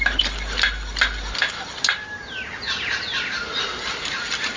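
Home-made wooden handscrew clamp spun in and out on its threaded steel rods, giving a run of sharp clicks and rattles in the first second and a half. About two seconds in, a bird gives a few short falling chirps.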